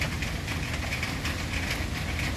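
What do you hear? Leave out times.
Heavy rain pattering steadily on the trees' leaves and nearby surfaces, a dense mass of drops.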